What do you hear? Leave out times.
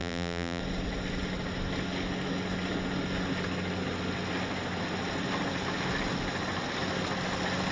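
Kubota DC-70 Plus rice combine harvester running steadily as it cuts rice: a diesel engine drone with a steady low hum, mixed with the whir of its working machinery.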